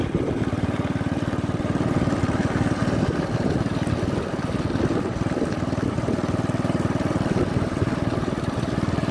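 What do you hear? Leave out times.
Motorcycle engine running steadily while riding along at an even pace, its drone mixed with wind noise from travelling.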